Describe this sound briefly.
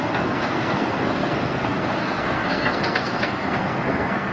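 Diesel engines of Kenworth semi-tractors running as the trucks roll slowly through the lot.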